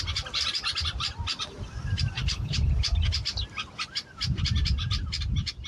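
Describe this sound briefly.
Birds chirping rapidly and continuously, many short calls overlapping, with occasional low rumbles underneath.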